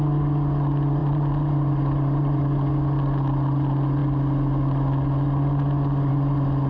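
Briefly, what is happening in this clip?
Ski-Doo 900 turbo snowmobile's turbocharged three-cylinder four-stroke engine running steadily at trail-cruising speed, heard from the rider's seat.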